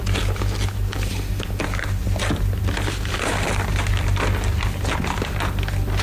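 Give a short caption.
Brown paper wrapping on a parcel being torn and crumpled open by hand: an uneven run of crinkling and ripping, over a steady low hum.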